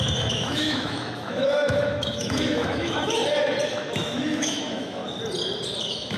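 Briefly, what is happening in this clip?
Basketball game sounds in an echoing gym: the ball bouncing on the hardwood, sneakers squeaking in short bursts and players calling out.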